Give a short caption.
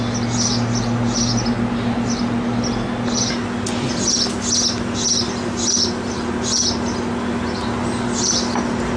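Small birds chirping, short high notes repeated in quick runs.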